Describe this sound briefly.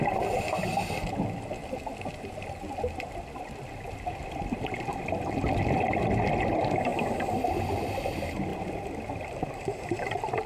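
Scuba diver breathing through a regulator underwater: exhaled bubbles gurgling and rushing in long rounds, with quieter gaps and a brief hiss between them.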